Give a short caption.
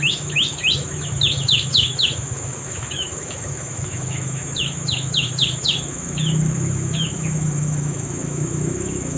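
Insects keep up a steady high-pitched drone.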